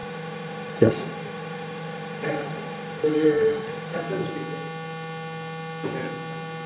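Steady electrical mains hum, with a faint, distant voice asking a question off-microphone in the middle.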